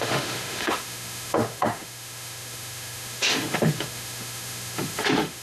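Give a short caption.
Knuckles knocking on a wooden door.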